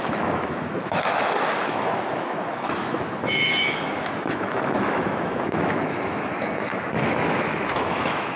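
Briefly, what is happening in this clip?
Fireworks and firecrackers going off: a continuous crackle with many sharp bangs.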